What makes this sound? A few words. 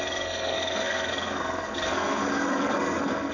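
wood lathe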